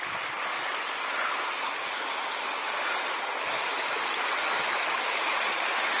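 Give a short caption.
A small creek rushing over rocks: a steady splashing hiss of running water that grows gradually louder.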